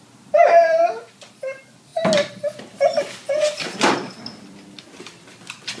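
A dog whining and yipping: a wavering whine at the start, a loud high cry about half a second in, then several short yips. A couple of sharp knocks come around two and four seconds in.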